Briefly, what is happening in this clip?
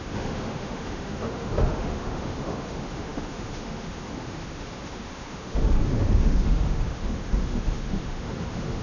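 Steady rain with rolling thunder.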